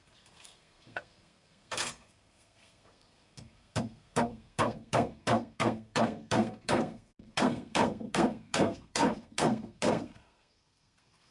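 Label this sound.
hammer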